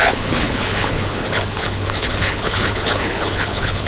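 Pen writing on paper, a series of short, faint scratching strokes as a word is written, over a low steady hum.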